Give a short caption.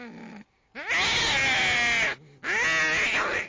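Two domestic cats, a black-and-white cat and an orange tabby, fighting: three long drawn-out yowls that rise and fall in pitch.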